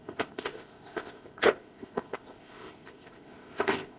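Plastic clicks and knocks from the two halves of a Hotpoint tumble dryer door being pulled apart and handled, with a sharp knock about one and a half seconds in and a short scraping clatter near the end.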